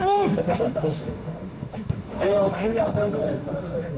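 Men shouting calls during a football match: a loud, close shout right at the start and another burst of calling about two and a half seconds in, each with a short dull thud under it.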